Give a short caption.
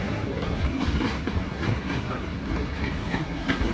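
Container freight train's loaded flat wagons passing, a steady rumble from the wheels with many sharp clicks throughout.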